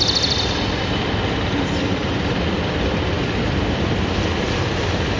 Cra., Suba, Bogotá, Colombia - Soundscape Conjunto Mirador de Suba (balcony)
In the present soudscape that belongs to the balcony of a building, we found -Tonic or Fundamental Sounds-: trafic in morning hours (10:00 a.m.) formed by cars, motorcycles and buses that cross the puddles of the streets; we heard this atmosphere so dark and melancholic that happens when it stops raining it mixes with the repetitive construction sound, and this urban sounds set and the cold wind contrast with the sound signals: the vigorous energy of birdsong and the hits against the ground of metal tools.
Because we are from a perspective a little away of the street, we can find certain sound marks: we perceive voices almost whispered and people behind the balcony, also it's possible to filter someone sweeping.
All this indentifies that we are recording a city soundscape, but from a residential. I consider that in itself, all of the city scape with the construction and the whistles of birds are too a sound mark of the place.
This was recorded with a cellphone.
Región Andina, Colombia, 17 May